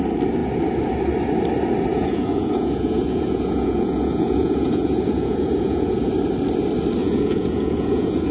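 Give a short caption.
Handheld butane gas torch burning steadily as its flame is held against lumps of hardwood charcoal in a grill to light them.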